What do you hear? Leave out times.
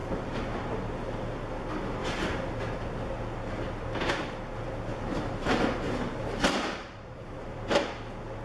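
Laminated shelf boards being set onto the steel beams of a storage rack: about ten irregular knocks of board against metal frame.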